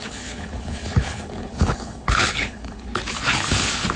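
Paper instruction booklet being handled and its pages turned: crinkling rustles with a few sharp taps, the loudest about two seconds in.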